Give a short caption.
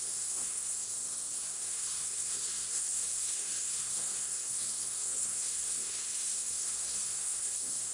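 Steady high-pitched hiss of a CO2 laser cutter cutting 5 mm MDF, mostly air-assist air blowing out of the cutting-head nozzle, with a faint low hum from the machine underneath.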